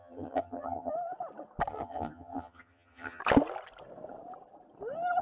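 Underwater sound picked up by an action camera inside its waterproof case: muffled water movement and wavering tones, several sharp knocks on the case in the first two and a half seconds, and a loud short burst of water noise about three and a half seconds in.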